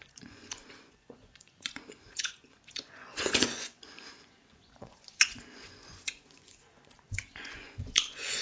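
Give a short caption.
Eating dhido with sisnu nettle soup by hand.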